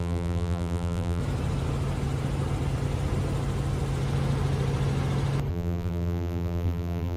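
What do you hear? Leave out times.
Helicopter in flight heard from inside its cabin: a loud, steady low drone of engine and rotor.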